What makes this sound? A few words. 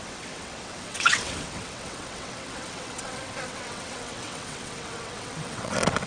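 forest ambience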